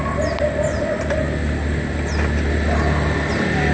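Birds calling: a few short, high, falling chirps and a brief low cooing, over a steady low hum.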